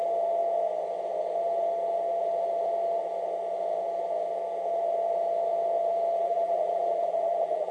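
Ham radio receiver audio: a steady whistling tone from a single-frequency interfering carrier (a "birdie") over receiver band hiss, as a phase-shifting noise eliminator is adjusted to null it. The level dips slightly now and then.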